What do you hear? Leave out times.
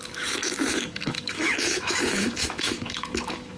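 A person slurping and chewing ramen noodles in broth, pulled up with wooden chopsticks.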